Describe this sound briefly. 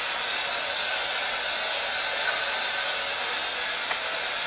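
A steady, even hiss.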